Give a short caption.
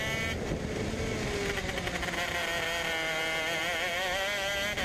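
Modena Engines 125 cc KZ two-stroke kart engine at racing speed, heard from on board. Its pitch climbs as it accelerates through the gears and falls away when it backs off.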